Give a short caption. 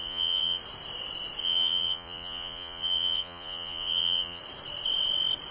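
Crickets chirping.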